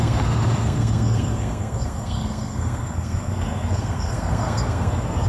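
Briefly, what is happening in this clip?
Outdoor background: a steady low rumble on the microphone, with many short, high bird chirps scattered through it and a faint steady high-pitched tone.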